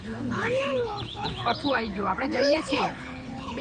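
Several high-pitched, excited voices talking and calling out, their pitch sweeping up and down.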